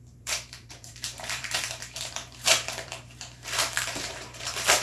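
Foil wrapper of a trading-card booster pack being torn open and crumpled by hand: irregular crinkling and crackling starting about half a second in, with two louder crackles near the middle and near the end.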